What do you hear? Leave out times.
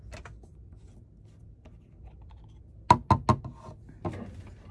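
Small paint supplies handled on a wooden worktable.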